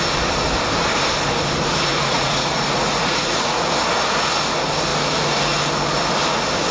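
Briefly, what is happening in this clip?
Rolls-Royce Trent 1000 turbofans of a Boeing 787-8 at taxi power: a steady jet rush with a low hum and a faint high whine.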